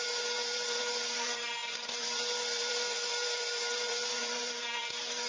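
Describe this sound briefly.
Table saw running with a steady hum, with a few short surges of hiss as the blade cuts wedges from 3/4 inch stock.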